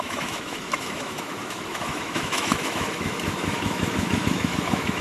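A small engine running with an even, rapid beat, growing louder about one and a half seconds in.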